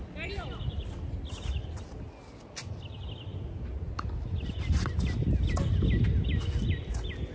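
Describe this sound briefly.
Tennis rally on an outdoor hard court.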